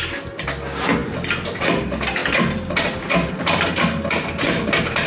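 Irregular sharp metal clicks and clanks of a hand tool working on a car's underbody during a suspension install, coming several a second at times.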